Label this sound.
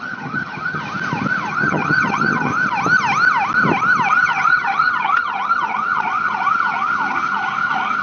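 siren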